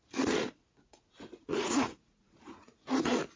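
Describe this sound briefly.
Metal zipper on a leather handbag being pulled open and shut several times, a series of short zips.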